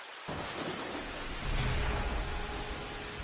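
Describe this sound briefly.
Thunderstorm: steady rain hiss fading in.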